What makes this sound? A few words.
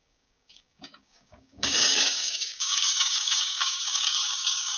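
espresso machine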